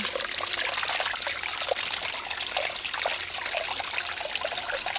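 Water gushing steadily from a pipe outlet and splashing into a metal pot of rice as the rice is rinsed.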